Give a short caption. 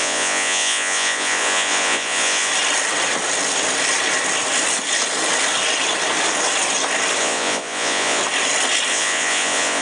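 Class 52 'Western' diesel-hydraulic locomotive D1010 running along the line, heard close up from its cab window: steady, loud engine and running noise with a high whine that slowly rises in pitch.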